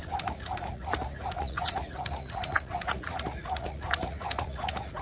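A skipping rope turning steadily, with quick, regular taps on the ground, several a second. Small birds chirp now and then.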